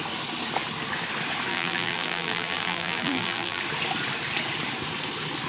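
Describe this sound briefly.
Shallow forest stream running steadily over its bed, with a few small clicks and splashes.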